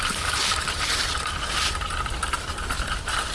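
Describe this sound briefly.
Bicycle and dog-trailer wheels rolling over a leaf-covered gravel track.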